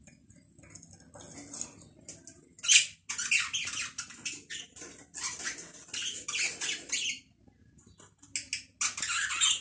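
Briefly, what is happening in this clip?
Budgerigars chattering and squawking in runs of harsh, scratchy high-pitched calls. The calling starts quietly.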